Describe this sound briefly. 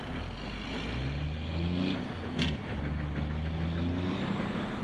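Durango & Silverton No. 493, a K-37 class 2-8-2 steam locomotive, drifting slowly toward the listener with a steady rush of steam and running noise.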